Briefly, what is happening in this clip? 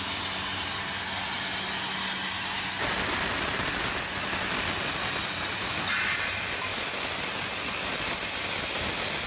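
Plasma arc of a CNC gantry plasma cutter cutting steel plate.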